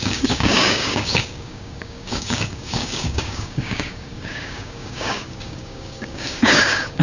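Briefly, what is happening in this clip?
Two house cats playing.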